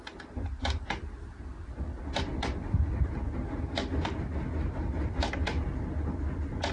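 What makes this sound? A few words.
keypad button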